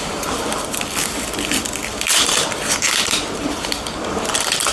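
Dry, papery onion skin crackling and tearing as it is peeled off an onion with a kitchen knife, in three short bursts, the loudest about two seconds in.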